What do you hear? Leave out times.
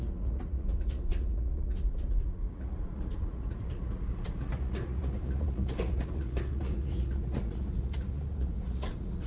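Cab interior of a VDL city bus on the move: a steady low road and drivetrain rumble with many short clicks and rattles from the cab.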